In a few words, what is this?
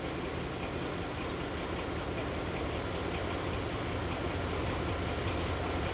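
diesel locomotive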